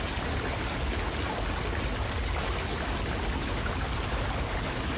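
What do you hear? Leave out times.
Steady rushing noise of running water.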